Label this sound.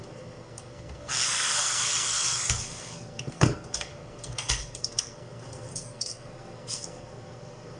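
electric screwdriver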